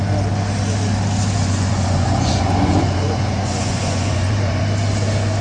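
Fire truck engine running steadily, a constant low hum with a rushing noise over it.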